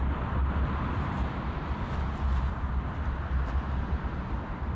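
Strong wind buffeting the microphone in a low, gusting rumble, over a steady hiss of surf.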